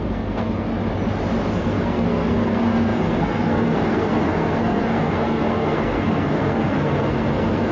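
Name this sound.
train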